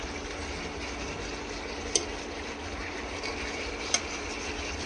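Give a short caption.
A spoon clinking and scraping against a pot as mutton in its gravy is stirred, over a steady sizzle of the meat cooking in oil.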